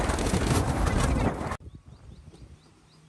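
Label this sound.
wind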